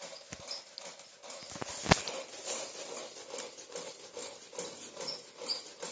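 Thekua deep-frying in medium-hot oil in a kadhai, the oil sizzling and crackling with many small irregular pops. One louder click comes about two seconds in.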